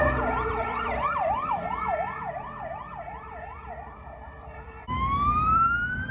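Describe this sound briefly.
Emergency-vehicle sirens from a fire engine and an ambulance responding.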